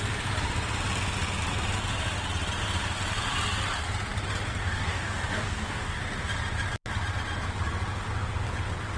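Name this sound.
traffic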